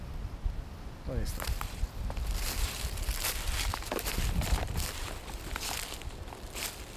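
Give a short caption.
Footsteps and handling noise in dry leaf litter: irregular spells of crunching and rustling in dead leaves, with quieter gaps between them.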